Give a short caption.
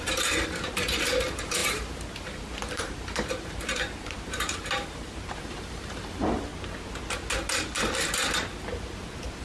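American crow pecking and tugging at a plastic ring toy hung on a PVC perch pole, making bouts of rapid clicking and clattering with short pauses between.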